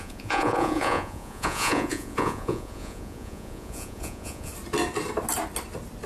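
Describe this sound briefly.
Hand file scraping along the edge of a small forged steel piece held against a wooden board.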